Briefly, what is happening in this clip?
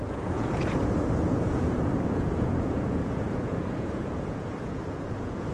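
Small waves breaking and washing up a pebbly shore.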